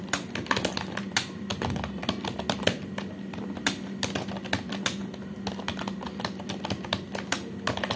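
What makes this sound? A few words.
computer keyboard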